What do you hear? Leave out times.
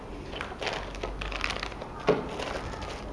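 Small plastic zip-lock bags crinkling and rustling as hands sort through a clear plastic accessory box.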